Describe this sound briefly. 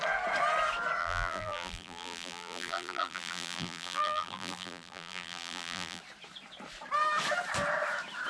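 Roosters crowing again and again, one drawn-out crow after another, with hens clucking in between.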